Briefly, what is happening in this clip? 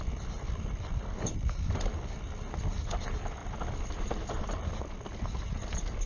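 Mountain bike descending a dirt forest trail: steady tyre and ride noise with many small rattles and knocks from the bike over bumps, under a heavy low wind rumble on the microphone.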